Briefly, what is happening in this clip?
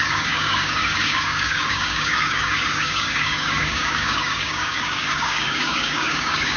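Steady running and trickling of aquarium water with a faint, even hum underneath.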